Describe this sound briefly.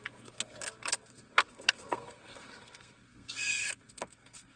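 Plywood cabinet panels handled and fitted together on a workbench: several short squealing scrapes of wood against wood and the bench, with scattered knocks and clicks between them.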